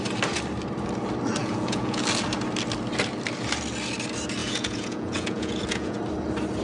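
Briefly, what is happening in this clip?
Metal baking trays knocking and scraping against oven racks as bloomer loaves are slid out, turned round and pushed back in, over a steady low hum.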